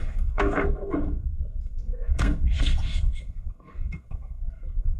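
Sports cards and plastic toploaders being handled on a table: scattered light clicks and rustles, with a sharper tap about two and a half seconds in and a couple more clicks near the end.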